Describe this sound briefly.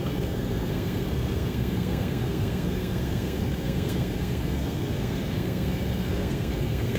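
Steady cabin rumble of an Embraer 190SR jet taxiing, its General Electric CF34 turbofan engines at idle, heard from inside the cabin beside the engine.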